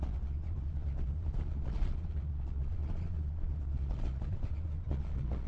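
A vehicle driving: a steady deep rumble with irregular rattles and knocks.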